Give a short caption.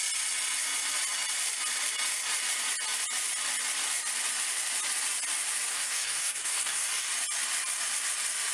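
Slowed-down table saw with a carbide blade cutting through steel plate.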